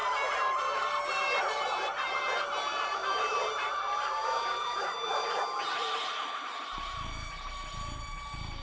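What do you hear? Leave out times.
Many layered held tones that sweep up and down in pitch, siren-like.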